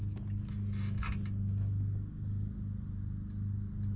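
A steady low mechanical hum that wavers slightly in level, with a few light clicks and rustles about a second in as parts in the engine bay are handled.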